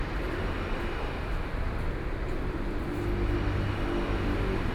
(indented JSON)
{
  "title": "Shuangcheng St., Taipei City - walking in the Street",
  "date": "2014-02-10 15:34:00",
  "description": "walking In the Street, Traffic Sound, Motorcycle Sound, Pedestrian, Construction site sounds, Clammy cloudy, Binaural recordings, Zoom H4n+ Soundman OKM II",
  "latitude": "25.07",
  "longitude": "121.52",
  "timezone": "Asia/Taipei"
}